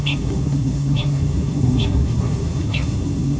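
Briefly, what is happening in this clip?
Night chorus of calling animals.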